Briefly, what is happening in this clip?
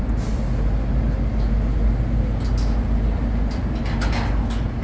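Steady low city-traffic rumble with a faint engine hum, and runs of short sharp clicks and taps.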